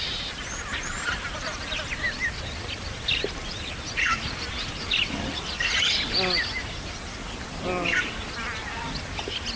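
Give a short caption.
Wild birds chirping and calling, many short, quick chirps and whistles overlapping in a steady chorus.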